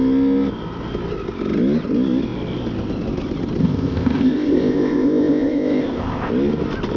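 Dirt bike engine revving under way, held at high revs for a second or so twice, with quick rises and drops in pitch between as the throttle opens and closes.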